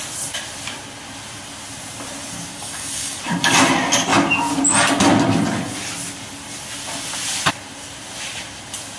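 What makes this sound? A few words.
mop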